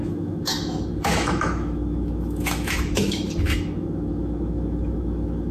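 Egg being cracked: one sharp knock about half a second in, then scattered lighter clicks and taps as the shell is broken and pulled apart.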